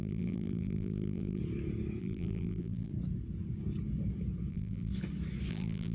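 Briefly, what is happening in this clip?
Steady low hum of an engine running.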